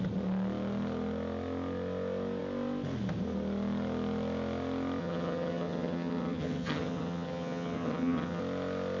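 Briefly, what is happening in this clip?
Yamaha XSR700's 689 cc parallel-twin engine run hard on a dyno, revving up and down.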